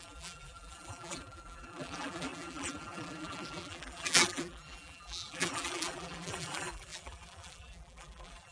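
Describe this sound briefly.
Traxxas TRX-4 RC crawler's small electric motor and geared drivetrain whirring in short runs as it crawls over rocks, with dry leaves crunching and rustling under its tyres.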